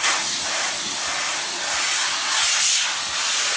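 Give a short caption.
Compressed-air blow gun giving a loud, steady hiss as it blasts debris out of the fins of a window air conditioner's coil.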